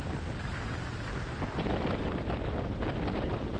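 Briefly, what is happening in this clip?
Heavy wind buffeting the microphone of a camera on a moving motorcycle, over the motorcycle's running engine and road noise.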